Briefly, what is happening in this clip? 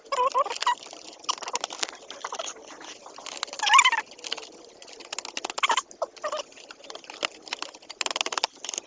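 Dry bamboo strips clicking and crackling as they are handled and trimmed in a woven amakan mat, with repeated bird calls that glide in pitch in between.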